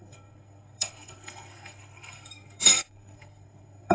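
Kitchen bowl and utensils clinking and knocking while flour is added to the dough mixture. There is a light clink about a second in, a sharp knock near three seconds, and a quick run of ringing clinks near the end.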